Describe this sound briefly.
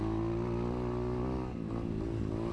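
Kayo 125cc dirt bike engine being ridden hard, revving up and dropping back several times as the throttle opens and closes and the gears change.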